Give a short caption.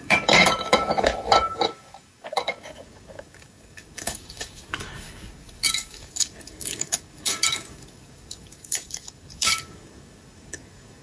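Boiled eggs handled on a ceramic plate.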